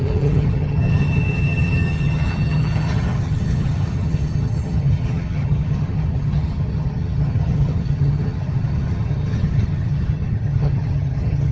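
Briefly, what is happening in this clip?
Empty railroad flatcars rolling past with a steady low rumble of wheels on rail.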